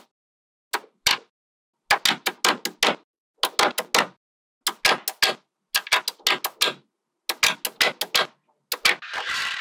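Small magnetic balls clicking and snapping together in quick clusters of sharp clicks, with silent gaps between the clusters. Near the end comes a brief rattling rush as balls slide or roll together.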